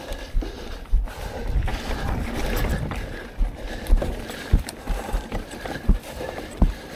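Mountain bike riding down a dirt forest singletrack: a steady low rumble from the tyres rolling over dirt and leaf litter, with sharp knocks and rattles from the bike over bumps, several of them in the second half.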